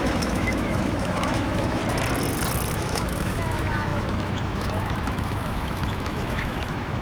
Erchong Floodway, New Taipei City - Park entrance
kids, basketball, Traffic Noise, dog, Aircraft flying through, Rode NT4+Zoom H4n